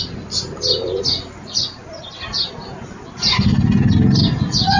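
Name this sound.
bird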